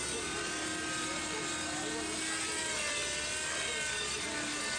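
Nitro-powered Compass 3D Plus RC helicopter flying hard 3D: the glow engine and rotor run steadily, with a whine whose pitch wavers slightly as the load changes.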